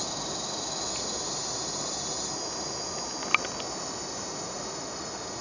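Steady high-pitched chorus of tropical insects, louder in the first half, over a steady rushing background. A single sharp click about halfway through.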